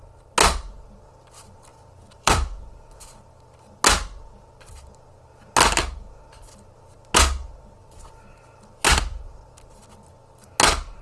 Sound effects > Objects / House appliances
FOLYProp-Blue Snowball Microphone, CU DVD Case, Fall, Drop to Floor Nicholas Judy TDC
A DVD case fall and drop to the floor.
Blue-brand, Blue-Snowball, case, drop, dvd, fall, floor, foley